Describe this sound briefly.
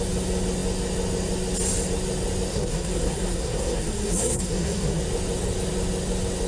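Alco RS8 diesel-electric locomotive running steadily under way, heard from on board: a constant engine drone over the rumble of the ride.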